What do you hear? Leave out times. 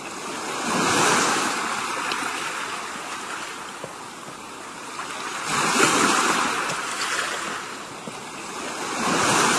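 Gentle ocean waves breaking and washing up onto a beach, six in turn. Each comes in as a rush of surf that dies back to a soft hiss before the next.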